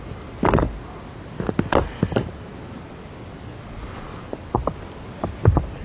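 Stones knocking against each other as rocks are set onto a stacked stone wall: a handful of sharp clacks, the loudest about a half and one and a half seconds in, with paired knocks near the end.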